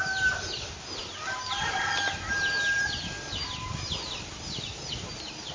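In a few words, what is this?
chicken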